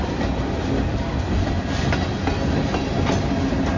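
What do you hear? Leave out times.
Covered hopper and tank cars of a freight train rolling past.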